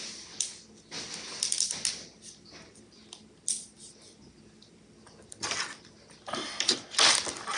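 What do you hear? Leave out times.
Plastic Wacky Track link-chain fidget toy clicking and rattling as it is twisted and handled, in short scattered bursts.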